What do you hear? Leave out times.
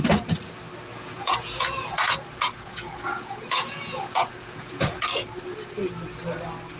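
Metal cutlery clinking and scraping against a ceramic plate while someone eats: a string of sharp, separate clinks.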